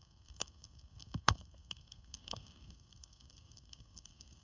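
Small campfire of split kindling crackling as it catches, with irregular faint crackles and a few sharper pops, the loudest about one and a half seconds in.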